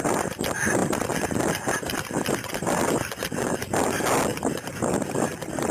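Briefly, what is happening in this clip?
Footfalls and gear jostling against a police officer's body-worn camera as he moves on foot: a quick, uneven run of knocks and rubs.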